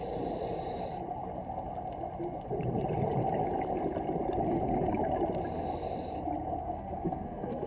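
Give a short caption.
Scuba regulator breathing heard underwater.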